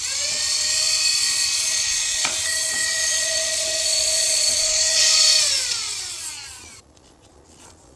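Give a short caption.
A microfiber cloth rubs and wipes over a Smith-Corona Silent typewriter and its case, with scattered light clicks and knocks of handling.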